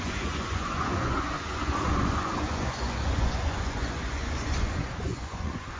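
Road traffic passing on a wet city street: cars and a box van driving by, their tyres hissing on the wet asphalt over a steady low rumble.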